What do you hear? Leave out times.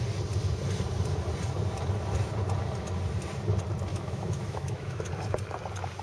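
Car driving, heard from inside the cabin.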